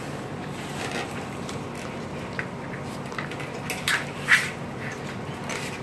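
A Great Dane puppy mouthing and shoving a plastic hand brush across the floor and against the skirting board: scattered scrapes, rustles and knocks, the loudest cluster about three and a half to four and a half seconds in.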